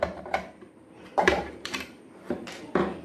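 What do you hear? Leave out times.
A run of irregular plastic clicks and knocks as the screws and clear plastic cover are taken off a Deltron single-phase static energy meter and the parts are set down on a tabletop.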